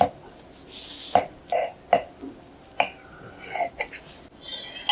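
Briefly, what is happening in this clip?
Knife cutting a chocolate sponge cake into pieces: irregular knocks and taps of the blade on the board.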